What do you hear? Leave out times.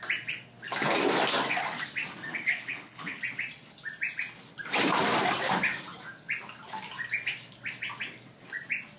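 Ducklings peeping in a bathtub of water, with bursts of splashing.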